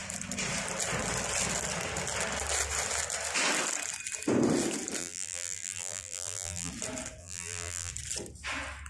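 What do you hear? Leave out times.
Close rustling and crinkling handling noise from gloved hands, irregular throughout.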